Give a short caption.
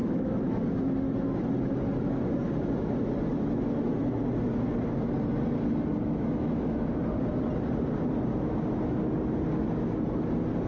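Vintage 1930s BMT Standard subway car running, heard from inside the car: a loud, steady rumble from wheels on the rails, with a low hum.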